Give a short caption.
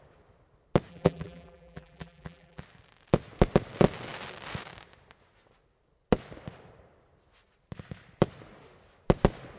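Zena Mayhem consumer firework cake firing.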